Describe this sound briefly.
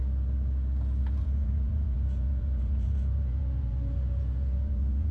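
Cat 309 excavator's diesel engine running steadily under working load, heard from inside the cab, with a whine that wavers slightly in pitch as the machine digs and swings.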